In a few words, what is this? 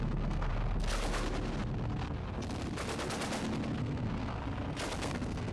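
gunfire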